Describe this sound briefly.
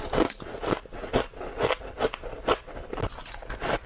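Freezer frost crunching as it is bitten and chewed close to the microphone.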